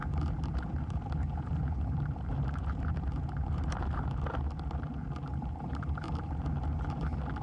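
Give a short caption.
Steady wind rumble on a bicycle-mounted camera's microphone mixed with the road bike's tyre noise on asphalt while riding, with a few short sharp clicks scattered through.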